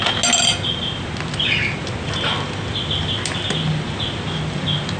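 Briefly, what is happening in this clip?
A metal spoon tapping and cracking a hen's eggshell.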